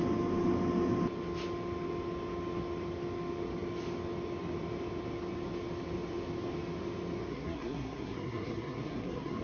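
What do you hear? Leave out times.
Gas forge burner running with a steady roar and a constant hum.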